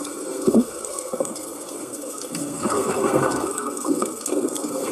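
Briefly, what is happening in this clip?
Scuba diver breathing through a regulator underwater, heard through the camera housing.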